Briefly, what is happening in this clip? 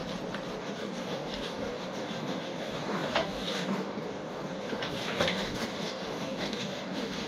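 Kitchen sponge rubbing over a Tornado fan's plastic blade in a steady scrubbing.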